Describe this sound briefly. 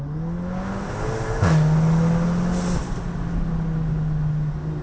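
Audi A3 engine running at a steady low drone.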